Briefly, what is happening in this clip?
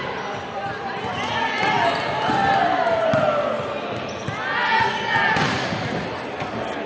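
Volleyball players' voices shouting and calling out in a large sports hall.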